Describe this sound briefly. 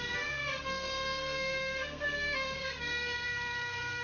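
Basuri 'telolet' multi-tone bus horn playing a continuous tune of short stepped notes, over the low rumble of the bus's diesel engine.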